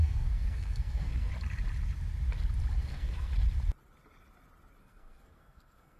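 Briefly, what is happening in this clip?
Low rumbling wind and water noise with a few thumps, picked up by a camera mounted on an inflatable kayak moving on the water.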